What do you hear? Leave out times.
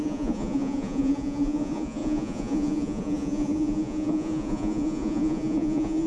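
Razor Crazy Cart's electric drive motor whining steadily as the cart drives over a tiled floor.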